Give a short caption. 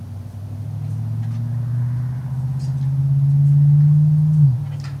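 A vehicle driving past.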